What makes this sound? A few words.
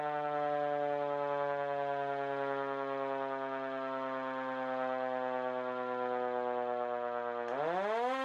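siren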